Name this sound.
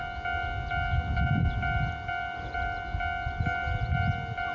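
level crossing bell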